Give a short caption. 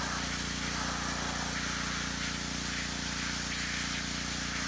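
Gas-engine pressure washer running steadily, its water jet hissing as it blasts dirt off a hard plastic playhouse panel.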